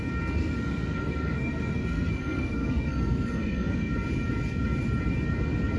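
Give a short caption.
Freight train's tank cars and boxcars rolling past a grade crossing.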